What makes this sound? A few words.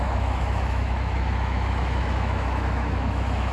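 backhoe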